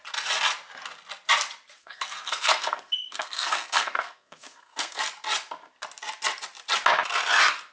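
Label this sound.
skate tool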